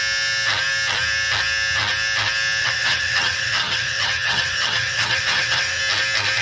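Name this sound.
electric eraser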